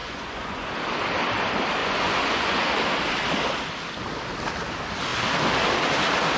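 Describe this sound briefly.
Ocean surf.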